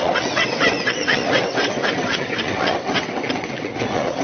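Electric commuter train (KRL) running past on the track: a steady rumble of wheels on rails, with quick high squeaky chirps and regular clicks over it.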